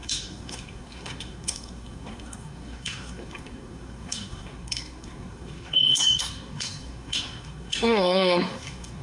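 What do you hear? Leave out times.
A person eating chicken wing flats close to the microphone: soft, scattered chewing and mouth clicks.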